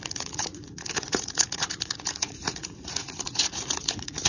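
Foil wrapper of a Panini Illusions trading-card pack crinkling and tearing as it is pulled open by hand: a dense, irregular crackle.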